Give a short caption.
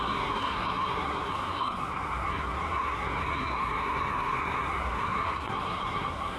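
Wind rushing over the camera's microphone in paragliding flight: a steady hiss with a low rumble, and a couple of faint clicks.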